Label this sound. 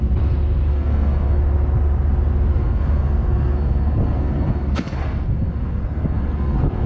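shotgun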